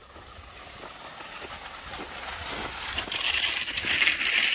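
Cross-country skis scraping and hissing over packed snow as a skier glides closer, growing louder to a peak near the end.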